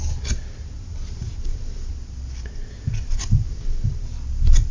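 Felt-tip marker drawing lines on a whiteboard, faint scratchy strokes with a few short sharp ticks.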